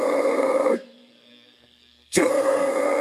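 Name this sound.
scream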